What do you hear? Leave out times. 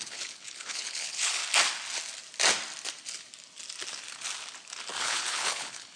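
Plastic Amazon Prime bubble mailer crinkling as it is torn open and handled.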